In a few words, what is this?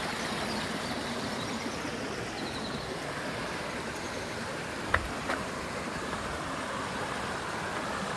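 creek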